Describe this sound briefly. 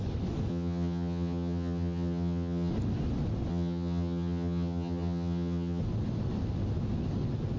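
Steady, loud low rumble inside the cabin of a Boeing 767-400ER on final approach: engine and airflow noise with the flaps extended for landing.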